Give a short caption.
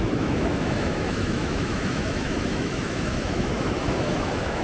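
Ocean surf breaking and washing up a sandy beach in a steady, even rush, with wind buffeting the microphone.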